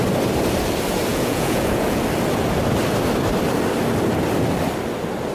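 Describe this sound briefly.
Sea surf.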